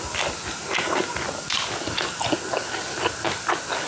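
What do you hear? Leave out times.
Close-miked chewing and mouth sounds of someone eating rice and eel curry by hand.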